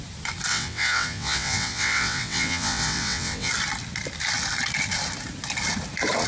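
A metal spoon stirring shellfish in a small cooking pot: the shells clatter and scrape against each other and the pot in a quick, irregular run of clicks, starting about half a second in.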